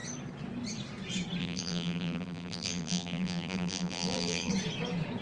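Caged pet birds chirping and tweeting, many short high calls following one another without a break.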